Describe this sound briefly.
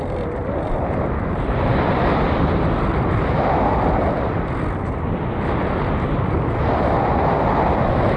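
Wind rushing over an onboard camera on a radio-controlled plane in flight: a steady rush that swells and eases several times.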